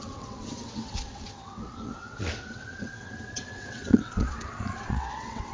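A distant siren wailing, its pitch sliding slowly down, up and down again, with more wails overlapping near the end. Short thumps and rustles break in, the loudest about four seconds in.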